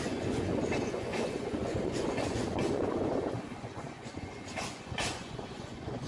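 Indian Railways passenger coaches rolling past on the track, the wheels clattering over rail joints in a run of sharp clicks. The sound is loudest at first and fades in the second half as the rear of the train, a luggage-brake and generator coach, goes by and draws away.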